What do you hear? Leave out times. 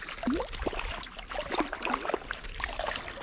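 A small hooked brown trout splashing and thrashing at the surface of a shallow stream as it is reeled in and netted, over trickling stream water, with many quick sharp splashy ticks throughout.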